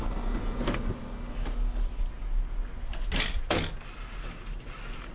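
Camera handling noise as it is carried up out of a boat cabin onto the deck: a few knocks and rustles over a steady low rumble, with two loud swishes about three and a half seconds in.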